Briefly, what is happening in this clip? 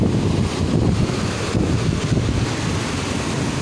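Heavy surf breaking and washing against a seawall, a continuous crashing rush with wind buffeting the microphone.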